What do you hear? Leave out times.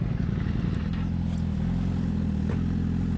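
Sportbike engine running loud at a steady, unchanging speed.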